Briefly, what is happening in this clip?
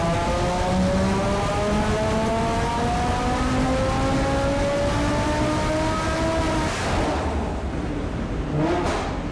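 Audi RS3 2.5 TFSI inline five-cylinder with an IROZ IMS850 big turbo, running on a hub dyno during a tuning power run.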